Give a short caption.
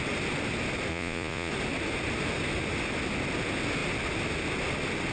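Steady, loud rushing noise of a helicopter in flight: wind over the camera microphone mixed with engine and rotor noise.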